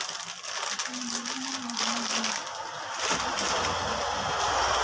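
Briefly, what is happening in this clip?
Plastic packaging of sachet packets crinkling and crackling as it is handled.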